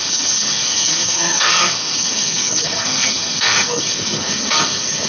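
Ham, bacon and vegetables sizzling on a Blackstone flat-top griddle, with a metal spatula scraping across the steel plate three times while spreading bacon grease.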